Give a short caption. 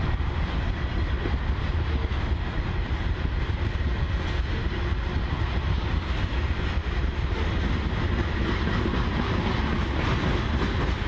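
Freight train cars (covered hoppers, gondolas and tank cars) rolling past at close range: steel wheels running on the rails in a steady, loud rolling noise that is strongest in the low end.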